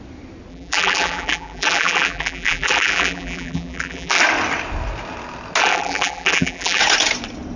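A stand fan's plastic body and wire guard being struck: about six sharp knocks and rattly crunches, some in quick clusters, as the fan is hit and knocked over.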